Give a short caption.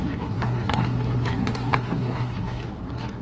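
Gravel crunching and clicking under boots and tyres as a motorcycle is walked by hand, over a faint steady low hum.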